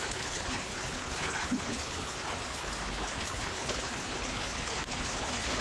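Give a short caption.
Torrential rain pouring down steadily: a loud, even rush of water, with a few sharper ticks of single drops.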